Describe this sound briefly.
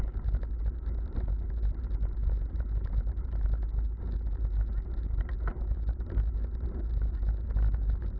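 Bicycle rattling and its tyres rumbling over cobblestones at speed, with wind buffeting the microphone. Steady and loud throughout, with no pauses.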